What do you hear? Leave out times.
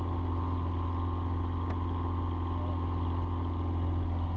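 Denney Kitfox light aircraft's engine and propeller running steadily, heard from inside the cockpit while taxiing.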